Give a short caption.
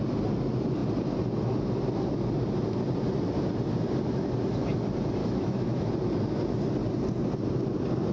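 Airliner cabin noise in flight: the jet engines and rushing air make a loud, steady, unbroken drone heard from a window seat.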